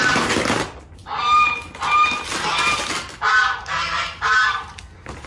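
A second of rustling as the feed bag is handled, then farm fowl honking: about five short calls a little under a second apart.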